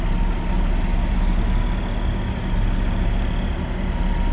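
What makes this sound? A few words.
truck engine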